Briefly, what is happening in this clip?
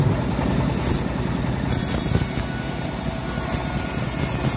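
Homemade bandsaw mill running steadily while its band blade rips a teak plank lengthwise.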